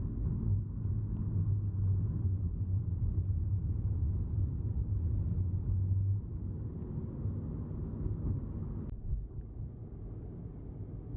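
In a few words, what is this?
car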